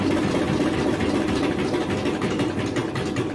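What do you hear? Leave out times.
Eicher single-cylinder diesel engine running with a fast, even chug.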